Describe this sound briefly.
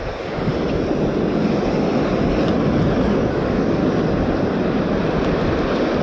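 Ocean surf washing up a beach, mixed with wind on the microphone.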